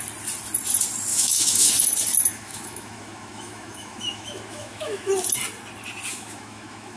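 Dog whimpering briefly with a short, falling whine about five seconds in. Before it comes a burst of rustling.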